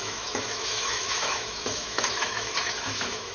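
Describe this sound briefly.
Steel ladle scraping and clinking against a stainless steel kadai as wet tomato paste is stirred into hot oil, over a faint frying sizzle.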